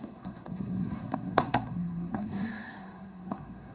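Light taps and clicks of a plastic ink pad being dabbed onto a clear photopolymer stamp on an acrylic block, with a brief soft rub a little before three seconds in, over a faint low hum.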